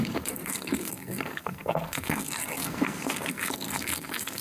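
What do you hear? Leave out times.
Close-miked eating sounds.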